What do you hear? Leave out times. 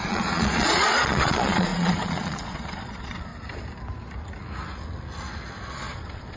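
Talaria electric dirt bike passing close through wet mud.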